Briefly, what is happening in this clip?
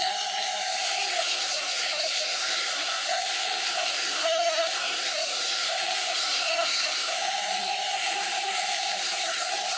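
Power grinder with a cutoff wheel cutting sheet steel, a steady whine whose pitch sags and wavers as the wheel is pressed into the cut, with brief dips a few times.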